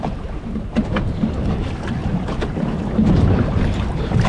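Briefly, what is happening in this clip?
Wind buffeting the microphone on an open boat at sea.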